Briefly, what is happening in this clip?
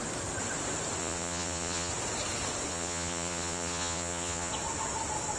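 Insect chorus at dusk: a steady, high-pitched drone over a constant hiss.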